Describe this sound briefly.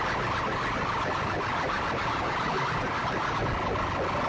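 Two rival stacks of horn loudspeakers blasting at full volume at once, a steady, distorted din with wailing, siren-like tones.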